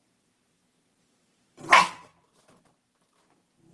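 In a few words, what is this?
dog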